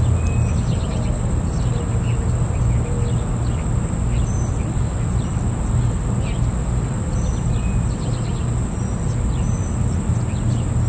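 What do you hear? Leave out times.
Outdoor ambience dominated by a steady, unbroken high-pitched insect chorus, with short bird chirps scattered through it and a low background rumble.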